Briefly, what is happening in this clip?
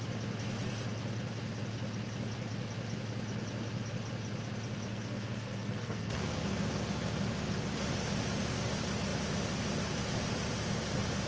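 Truck engine idling steadily, with a low even hum.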